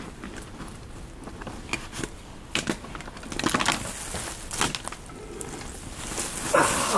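Camping gear being handled and a backpack rummaged through: rustling and crinkling, with scattered clicks and one sharp, loud click a little past the middle.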